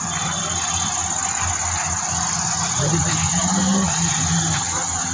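Steady high-pitched chirring of crickets, with a faint low hum beneath.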